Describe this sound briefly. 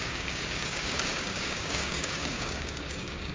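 Plastic sheeting crinkling and rustling as it is moved about, a dense crackle like rain. It thins out for a while.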